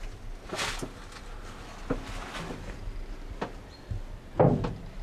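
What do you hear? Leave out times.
Scattered knocks, clicks and rustles of someone handling things inside the cab of a Kirovets K-700A tractor.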